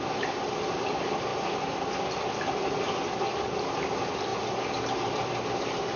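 Turtle tank water bubbling and trickling steadily, with scattered small drips and a faint low hum underneath.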